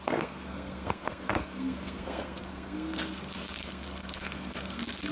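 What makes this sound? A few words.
plastic sheet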